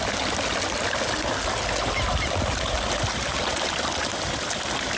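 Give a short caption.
Water trickling and splashing at a koi pond: a small waterfall running, with scattered small splashes from koi crowding at the surface for food.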